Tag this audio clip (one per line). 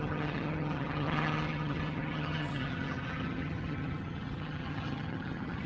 aviation
flight
air-plane
airplane
plane
flying